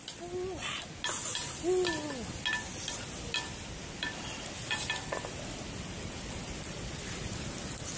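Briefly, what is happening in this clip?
Chicken pieces sizzling in a blackened metal pot over a wood fire, while a spoon stirs them and clinks against the pot many times, each clink ringing briefly.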